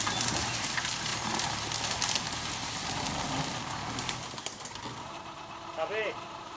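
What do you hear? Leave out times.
Suzuki Sierra 4x4 engine running low as it crawls up a slippery bush track, with crackling and scraping of twigs, leaf litter and long grass under the tyres and against the body.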